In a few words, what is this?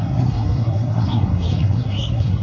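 bird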